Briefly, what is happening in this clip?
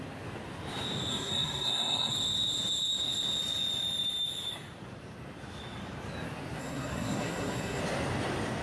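Double-stack intermodal freight train's well cars rolling past with a steady rumble of wheels on rail. High-pitched wheel squeals come and go throughout, some sliding a little in pitch.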